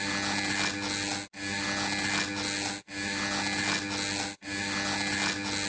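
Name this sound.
electric buzz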